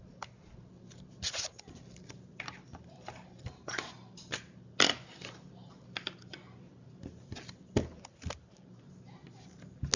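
Orange slime being squeezed and pressed by hand on a tabletop, giving irregular sharp clicks and pops, the loudest about five seconds in and again near eight seconds.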